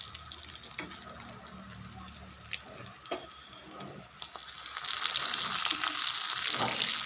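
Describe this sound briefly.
Mustard oil sizzling and crackling as stuffed bitter gourd chops shallow-fry in a pan on a low flame.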